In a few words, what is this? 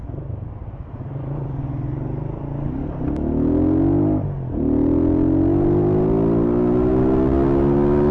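motorcycle engine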